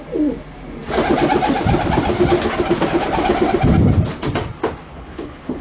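Domestic pigeon cooing in a long pulsing run from about a second in until just past four seconds, over the rustle of feathers and a hand stroking it, with a soft bump near the end of the coo and a few small clicks after.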